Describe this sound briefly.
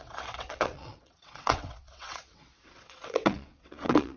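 Freezer frost being bitten and chewed: a run of crisp, irregular crunches.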